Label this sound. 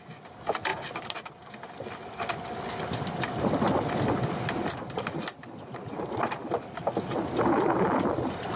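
water lapping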